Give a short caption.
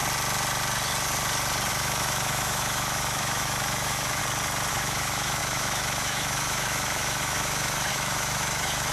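Rotakt walk-behind rotary tiller's engine running steadily while its tines mill the soil.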